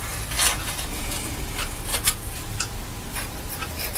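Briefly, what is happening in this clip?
Light, irregular clicks, taps and scrapes of small metal wire railing sections being handled and fitted onto a model boat's metal deck, over a low steady hum.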